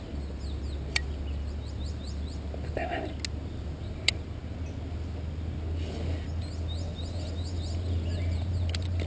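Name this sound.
ambience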